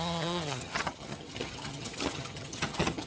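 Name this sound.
chainsaw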